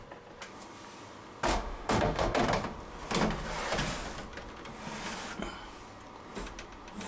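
Metal battery pack of an APC Smart-UPS 3000, holding eight sealed lead-acid batteries, being handled and pushed into the UPS's battery bay. Light clicks come first, then loud metal knocks and clunks about one and a half seconds in, followed by a scraping slide that fades out.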